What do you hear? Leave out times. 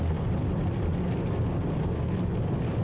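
Class 03 diesel shunter's Gardner eight-cylinder diesel engine running steadily as the locomotive travels along the line, with the rumble of its wheels on the track.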